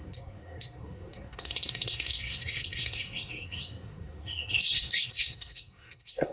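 Pet budgerigars chirping and chattering: a few short single chirps, then a rapid warbling chatter for about two seconds, a brief lull, and a second burst of chatter.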